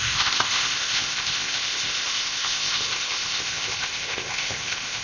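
Fish fillets sizzling steadily in hot ghee in a cast-iron skillet.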